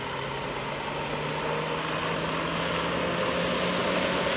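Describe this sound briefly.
The inline-six International MaxxForce DT diesel of a water truck running under load in first gear, driving its PTO water pump, with the hiss of water spraying from the spray bar.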